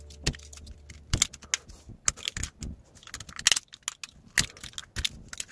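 Irregular clicks, taps and light clatters of small hard parts being handled and set down, a few louder knocks among them.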